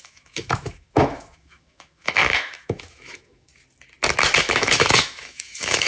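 A deck of tarot cards handled on a table: several sharp taps of cards striking the surface, short rustles, and a longer shuffling rustle of about a second a little past the middle.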